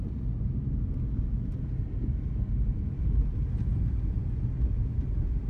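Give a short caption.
Steady low rumble of a Honda CR-V's engine and tyres heard from inside the cabin while driving on snow-covered roads.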